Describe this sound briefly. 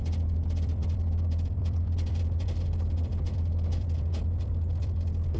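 Daihatsu Feroza 4x4 driving along a rough dirt track: a steady low engine and road drone, with frequent short rattling knocks from the body jolting over the ruts.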